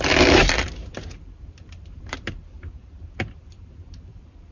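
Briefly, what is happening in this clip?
Crinkling and rustling of a foil bubble-insulation window cover being pulled off a truck topper's window, mixed with the rustle of a nylon sleeping bag: three bursts.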